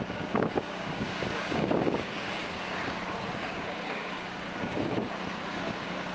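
Distant diesel tractor-trailer moving slowly, a steady engine hum, with wind noise on the microphone.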